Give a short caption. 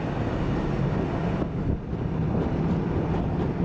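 Vintage electric streetcar passing close by on street track: a steady rumble of steel wheels on rail with a motor hum, growing louder as it goes by.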